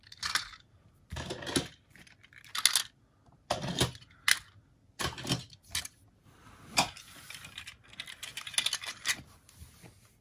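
Plastic Shift Car toys being handled and set down one after another, a series of short clicks and rustles about once a second.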